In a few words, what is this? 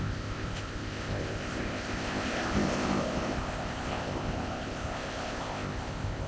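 ocean waves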